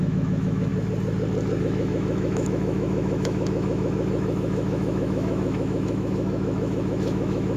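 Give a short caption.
1997 Lincoln Mark VIII LSC's 4.6-litre DOHC V8 running through a muffler-deleted exhaust on a cold start.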